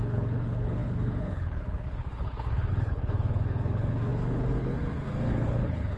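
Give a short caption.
Bajaj Dominar 400's single-cylinder engine running under way, its pitch rising and falling with the throttle.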